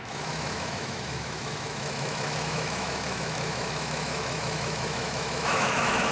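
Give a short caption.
Turbocharged John Deere 4230 tractor's 404-cubic-inch six-cylinder diesel running steadily at idle.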